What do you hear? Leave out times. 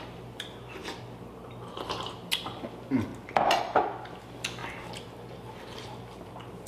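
Metal spoons clinking and scraping against ceramic bowls and plates while food is served and eaten, in scattered short clicks with a few louder knocks.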